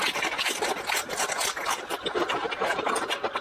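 Crisp crunching and chewing of a raw lettuce leaf, close to the microphone: a quick, uneven run of sharp crackles.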